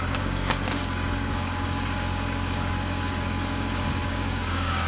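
Challenger compact tractor engine running steadily while its front-end loader works loose debris, with one sharp click about a second in.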